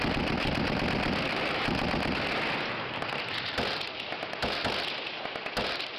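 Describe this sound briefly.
Close-range gunfire.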